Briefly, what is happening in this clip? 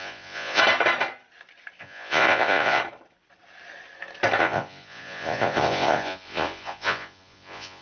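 Small hard peppernut cookies (Danish pebernødder) being put by the handful into a vintage metal tin, clattering against the tin and each other in a series of irregular bursts.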